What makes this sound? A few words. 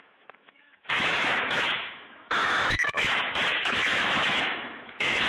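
gunfire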